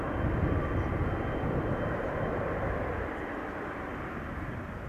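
Boeing 777 freighter's two GE90 turbofans running at taxi power as it rolls past: a steady jet rumble with a faint high whine, growing slightly quieter in the last couple of seconds.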